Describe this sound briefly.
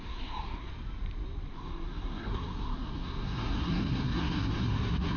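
Surf washing in and out in shallow water close to the microphone, with wind buffeting the microphone.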